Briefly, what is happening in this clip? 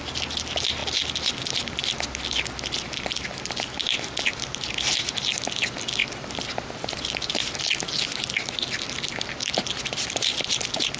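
Striped skunk eating out of a hand: a fast, irregular run of sharp, close-up chewing and crunching clicks.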